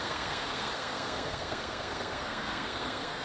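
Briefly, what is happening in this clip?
Steady rush of airflow over a Mobius action camera mounted on the wing of a gliding RC sailplane: wind noise on the microphone.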